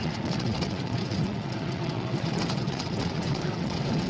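Heavy rain hitting the windshield of a moving vehicle, heard from inside the cab: a dense patter with scattered sharp ticks over steady low road noise.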